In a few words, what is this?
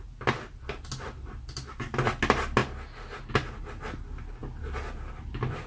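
handling noise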